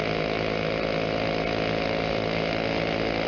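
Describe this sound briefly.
Winged champ kart's small engine running at racing speed, heard from onboard the kart: a loud, steady buzz that holds nearly the same pitch, with only slight dips and rises as it circles the oval.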